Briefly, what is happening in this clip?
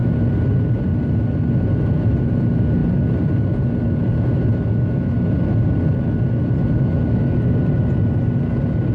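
Boeing 737 cabin noise heard from a window seat over the wing during the climb after takeoff: the steady drone of the turbofan engine and airflow, with a faint steady whine above it.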